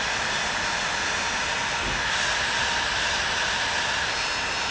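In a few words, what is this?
background drone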